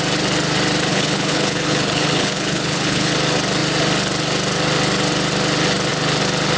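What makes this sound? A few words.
lawnmower engine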